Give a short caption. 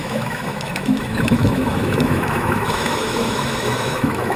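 Scuba regulator breathing heard underwater through a GoPro's waterproof housing.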